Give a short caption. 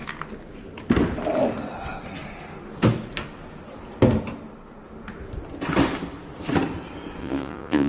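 Irregular clunks, knocks and bangs of hand tools and a tool bucket being set down and handled on a hard floor and counter.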